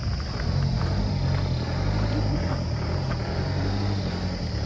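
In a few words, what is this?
insects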